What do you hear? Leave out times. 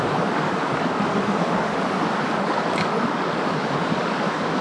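Steady rush of a shallow creek running over a riffle, with a few faint clicks.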